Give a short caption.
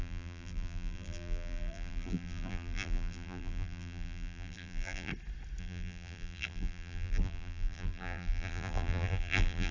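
Underwater sound through an action camera's housing on a breath-hold dive: a steady low rumble of moving water with scattered clicks and crackles.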